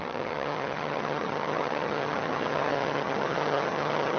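Steady rushing noise that grows louder over the first two seconds and then holds level, with a faint tick repeating about once a second.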